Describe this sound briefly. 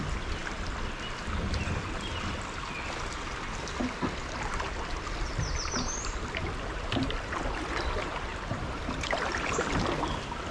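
Kayak paddle blades dipping and splashing in river water with each stroke, over the steady wash of water along the hull.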